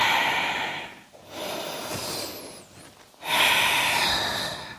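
A person's deep, paced yoga breathing into the microphone, three long breaths in a row: a loud one, a quieter one, then another loud one.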